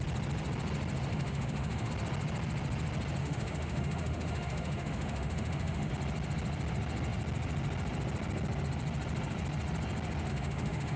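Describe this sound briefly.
Robinson R44 Raven I helicopter in flight heard from inside the cabin: loud, steady drone of its six-cylinder Lycoming piston engine and rotor, unchanging throughout.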